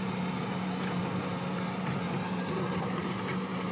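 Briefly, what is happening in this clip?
Hyundai 220 crawler excavator's diesel engine running at a steady low hum while its bucket digs into a rocky earth bank, with scattered knocks and clatter of rock and soil.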